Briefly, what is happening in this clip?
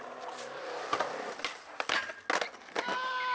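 Skateboard tricks on concrete.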